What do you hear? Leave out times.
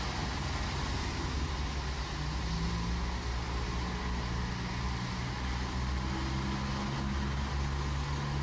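Road traffic.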